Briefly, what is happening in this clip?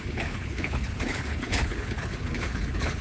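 Passenger train cars rolling past: a steady rumble with the wheels clicking and clacking over the rail joints.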